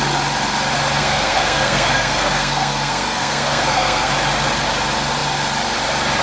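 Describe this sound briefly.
Electric cigarette-rolling machine running steadily, its motor and filling mechanism cycling in an even, repeating pulse with a constant hum.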